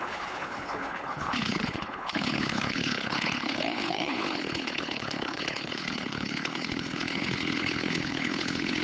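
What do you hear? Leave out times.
Stihl chainsaw running.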